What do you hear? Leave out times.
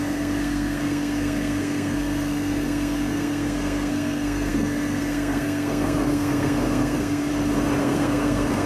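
Electric dog grooming clippers running with a steady hum as they trim a poodle's coat.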